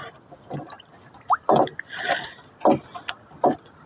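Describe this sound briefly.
Water sloshing and splashing against a small wooden boat's hull in short, irregular bursts.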